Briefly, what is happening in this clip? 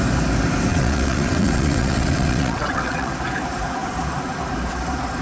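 A steady low rumble with faint voices in the background.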